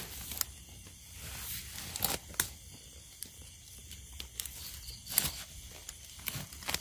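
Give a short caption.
Dry leaf litter and forest-floor debris rustling and crackling as it is handled.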